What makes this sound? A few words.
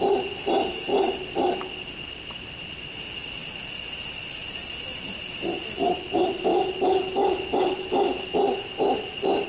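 howler monkey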